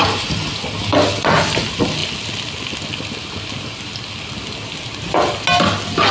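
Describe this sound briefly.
Chopped red onion sizzling in oil in a nonstick frying pan, with a spoon stirring and scraping against the pan.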